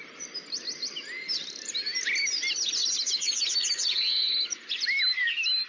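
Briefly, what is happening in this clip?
Several birds chirping and singing together.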